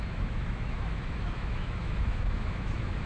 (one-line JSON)
{"title": "Xinsheng Park - Taipei EXPO Park - walking in the Park", "date": "2014-02-15 14:38:00", "description": "walking in the Park, Birds singing, Aircraft flying through, Traffic Sound, Binaural recordings, Zoom H4n+ Soundman OKM II", "latitude": "25.07", "longitude": "121.53", "timezone": "Asia/Taipei"}